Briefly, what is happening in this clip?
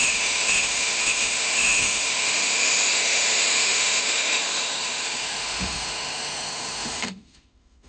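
Angle grinder running with its disc grinding down the shoulder of a steel impact screwdriver bit, a steady high-pitched grinding noise.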